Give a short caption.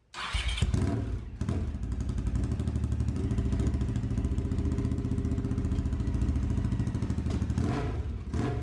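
Honda CX650 V-twin engine of a cafe-racer build running through its peashooter-style exhaust on its first start after the rebuild. It catches suddenly and runs with a fast, even beat.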